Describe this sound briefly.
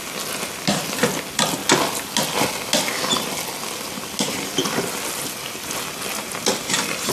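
A spatula stirring and turning freshly cooked rice in a rice cooker's inner pot, with irregular scrapes and taps against the pot throughout.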